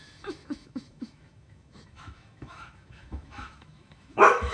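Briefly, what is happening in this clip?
A pet dog making a few short, quiet yelping and panting sounds.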